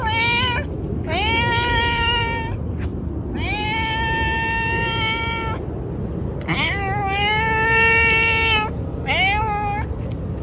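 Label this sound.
cat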